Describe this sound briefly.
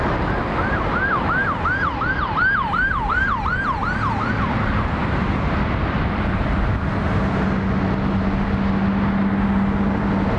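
Heavy road traffic passing, lorries and cars.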